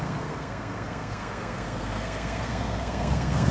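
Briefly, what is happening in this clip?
Classic cars driving away one after another, each engine note rising and gliding as the car pulls off and passes, with road and tyre noise between them.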